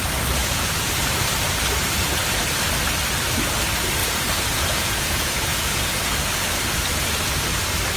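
Steady, even hiss of outdoor background noise with a low rumble beneath it, unchanging throughout.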